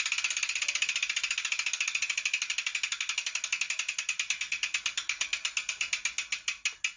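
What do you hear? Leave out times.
Bicycle rear hub freewheel ticking as the wheel coasts to a stop.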